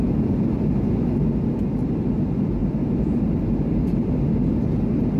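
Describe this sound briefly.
Steady cabin noise of a jet airliner in flight, the low rush of engines and airflow heard from inside the passenger cabin.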